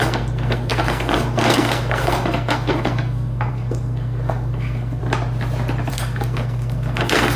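Crinkling of a paper flour bag, with the scrapes and taps of a measuring cup scooping coconut flour and tipping it into a bowl, over a steady low hum. The loudest rustle comes near the end.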